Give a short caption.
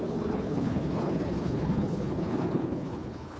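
A pair of V-22 Osprey tiltrotor aircraft flying overhead: a loud, steady low rumble of rotors and engines.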